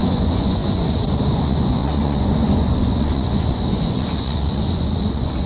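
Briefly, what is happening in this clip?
Steady, high-pitched insect chorus of the forest.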